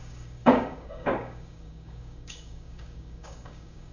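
Two sharp knocks about half a second apart, the first the louder, followed by two faint clicks.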